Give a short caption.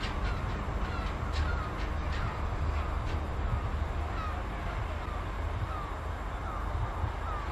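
Empty bogie tank wagons rolling slowly over curved track.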